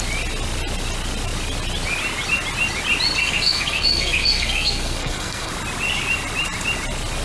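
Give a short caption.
Night insects trilling steadily at a high pitch.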